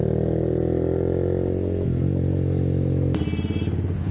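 Motorcycle engine heard from the rider's seat, its note falling as the bike slows toward a traffic jam. About three seconds in the sound cuts abruptly to a lower, steadier engine note in slow traffic.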